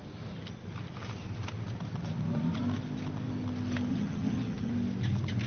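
A motor vehicle engine running with a steady hum that grows louder about halfway through, a deeper tone coming in near the end. Under it are short crackles of hands working the soil mix in a polybag.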